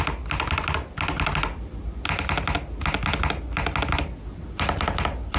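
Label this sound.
mechanical keyboard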